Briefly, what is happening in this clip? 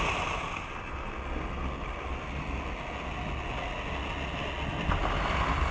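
Battery-powered toy trains running on plastic track: a steady whir from the small motors with the rattle of the cars' wheels.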